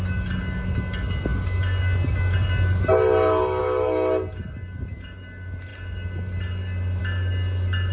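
Grade-crossing warning bells ringing in a steady repeating pattern as an MBTA commuter train's diesel locomotive approaches. The locomotive sounds its horn in one blast of a little over a second, about three seconds in. A low steady rumble runs underneath.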